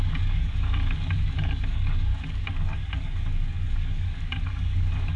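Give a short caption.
Wind rushing over the microphone of a camera mounted on a hang glider's wing in flight: a steady low rumble with a fine, rapid crackle over it.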